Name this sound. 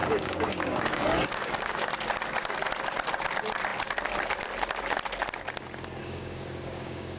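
vehicle engine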